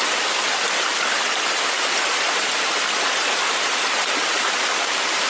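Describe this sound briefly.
Nature-sounds track of a flowing stream: an even, steady rush of water.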